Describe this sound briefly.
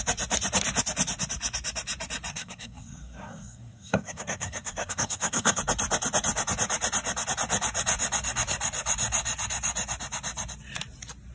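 Coloured pencil shading back and forth on lined notebook paper.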